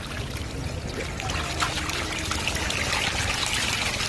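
Dense school of small fish thrashing at the water's surface: a continuous patter of many small splashes, busiest near the end.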